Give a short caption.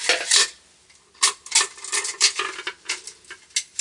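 Metal parts of a Remington 870 pump shotgun being handled and worked back into place during reassembly.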